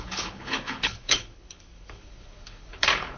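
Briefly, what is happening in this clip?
Scattered metal clicks and knocks of hand tools on a bicycle's crank arm and bottom bracket being worked on; the bottom bracket of this new bike had come loose.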